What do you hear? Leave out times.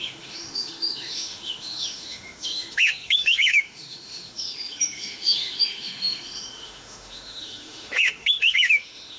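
Red-whiskered bulbul singing in bursts.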